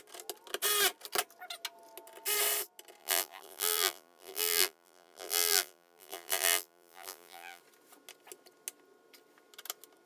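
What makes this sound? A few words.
hand tools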